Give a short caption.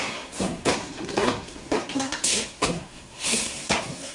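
Push mower being pulled off a folding table and down a tilted card-table ramp.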